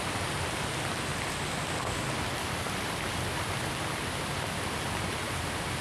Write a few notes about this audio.
Bird calls, Rainy Day, Zoom H2n MS+XY